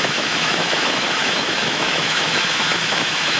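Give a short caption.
Multirotor drone's motors and propellers running steadily in flight: an even whirring hiss with a faint high whine.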